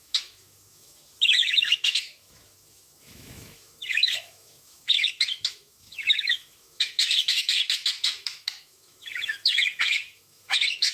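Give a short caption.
Budgerigar singing.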